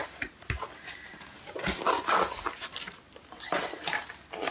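Tissue paper in an opened box rustling and crinkling as it is handled, in a few irregular bursts, the loudest about two seconds in.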